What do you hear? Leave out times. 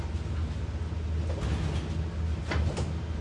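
Hybrid bus under way, heard from inside.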